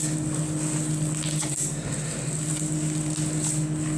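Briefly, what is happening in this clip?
Hands kneading soft yeast dough in a glass bowl while butter is worked in, with squishing and soft patting sounds over a steady low hum.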